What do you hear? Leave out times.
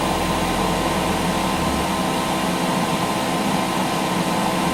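Steady hum and hiss of a MIG/MAG welding machine's cooling fan running while the machine stands switched on.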